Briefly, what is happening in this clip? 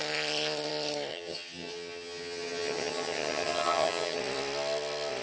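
Pneumatic carving hammer buzzing as its chisel cuts rosette detail into Indiana limestone. The pitch dips and rises as the tool is worked, with a few brief pauses.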